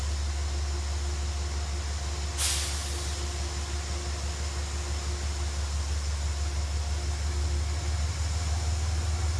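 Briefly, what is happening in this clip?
Amtrak GE Genesis diesel locomotive pulling a passenger train out of the station, its engine running with a deep steady rumble.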